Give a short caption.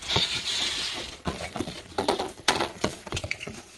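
A cardboard box being pulled out of a packed pallet and opened by hand: irregular rustling, scraping and knocks of cardboard against cardboard and plastic wrap.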